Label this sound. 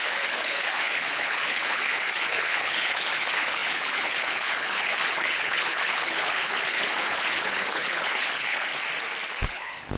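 applause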